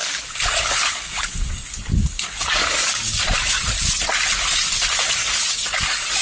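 Irregular splashing and sloshing in water, with a few heavier low thuds, the loudest about two and three and a half seconds in.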